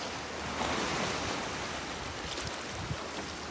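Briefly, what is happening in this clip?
Sea water lapping and sloshing, with wind rumbling on the microphone.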